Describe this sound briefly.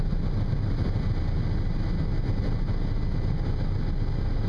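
Steady helicopter cabin noise in flight: the low drone of the engine and rotor heard from inside the cabin, with a thin steady whine above it.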